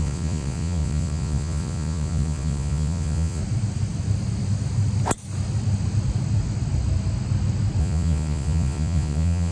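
Golf driver striking a teed ball on a full tee shot: one sharp crack a little past halfway, over a steady low rumble.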